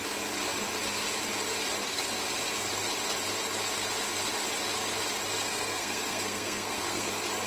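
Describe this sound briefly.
Countertop blender motor running steadily at speed, blending a thick beetroot, banana and pineapple smoothie to work out the lumps.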